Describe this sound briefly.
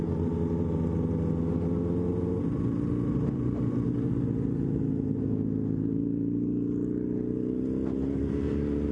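Motorcycle engine running under way, its pitch rising and falling as the revs change.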